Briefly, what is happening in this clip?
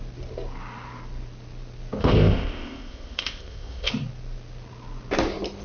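Clicks and knocks from a desoldered through-hole component being worked loose and pulled off a circuit board by hand.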